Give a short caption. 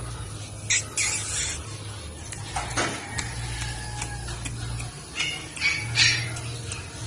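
A few short, high animal calls at irregular intervals over a steady low rumble.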